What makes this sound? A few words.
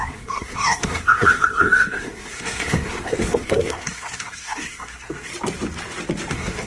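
puppy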